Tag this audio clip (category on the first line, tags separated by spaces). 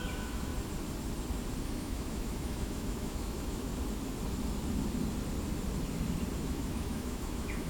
Soundscapes > Nature
artistic-intervention weather-data sound-installation Dendrophone field-recording alice-holt-forest nature data-to-sound raspberry-pi modified-soundscape natural-soundscape phenological-recording soundscape